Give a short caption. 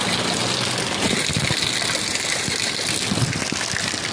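Heavy rain pouring down steadily, a dense even hiss of rain on surfaces.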